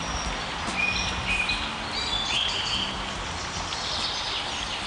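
Steady rushing of a shallow creek, with a few short high bird chirps about a second into it and on for the next couple of seconds.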